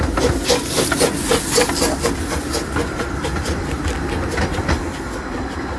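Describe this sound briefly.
A passenger train on the 15-inch gauge Ravenglass & Eskdale Railway, heard from a carriage as it is hauled by a steam locomotive: a steady rumble with the clickety-clack of the wheels over the rail joints.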